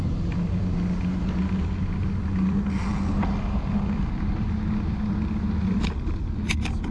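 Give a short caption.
Steady low rumble of wind and rolling noise picked up by a camera riding on a mountain bike, with traffic on the road alongside. A few sharp knocks come through as the bike goes over bumps.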